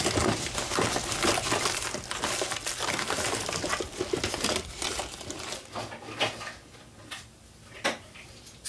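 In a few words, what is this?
rustling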